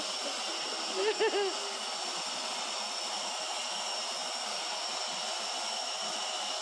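Dyson vacuum cleaner running steadily with its hose nozzle held sealed against a person's lips, a constant rush of air with a steady high whine over it. About a second in, a short wavering sound breaks through.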